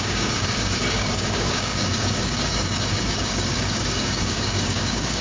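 Small metal lathe running with its chuck spinning, while the drill bit in the tailstock is backed out of an aluminium workpiece: a steady motor hum with light, regular ticking. A single sharp click comes near the end.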